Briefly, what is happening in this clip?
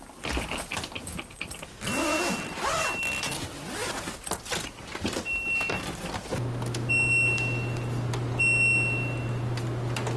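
Laundry machine control panel beeping as its buttons are pressed.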